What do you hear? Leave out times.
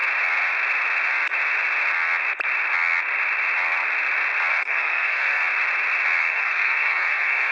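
Shortwave radio static from a web SDR receiver in upper-sideband mode: a steady, band-limited hiss with a faint, regularly repeating pulse in it. This is a weak signal on 17730 kHz, one of the frequencies of the new Russian 'Buzzer' transmissions, which the uploader takes to be related to the new Buzzer.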